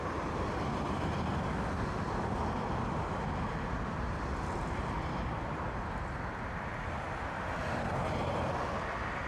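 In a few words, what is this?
wind and jet engines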